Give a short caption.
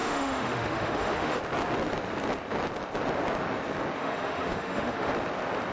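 Electric motor and propeller of a 1.5 m Eagle Wing RC flying wing.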